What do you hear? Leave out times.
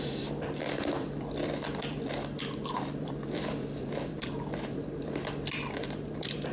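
Raw bitter melon being bitten and chewed: scattered crisp crunches.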